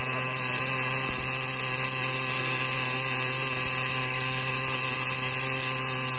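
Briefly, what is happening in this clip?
Automatic wire-fed arc welding machine laying a weld in the deep groove between a hydraulic cylinder rod and its rod end: the arc runs without a break, a steady, even hum over a hiss.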